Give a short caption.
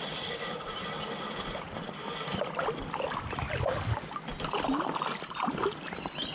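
Creek water running steadily, with a hooked brown trout splashing at the surface as it is reeled in.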